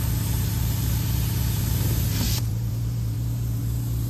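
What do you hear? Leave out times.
Hypertherm Powermax85 plasma cutter cutting steel plate on a CNC table.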